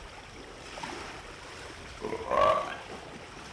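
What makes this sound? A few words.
sea waves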